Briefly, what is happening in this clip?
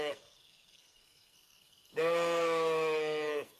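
Sheep bleating.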